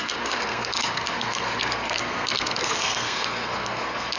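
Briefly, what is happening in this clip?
Small scattered clicks and scrapes of a Phillips screwdriver working motorcycle battery terminal screws and the cable lugs being handled.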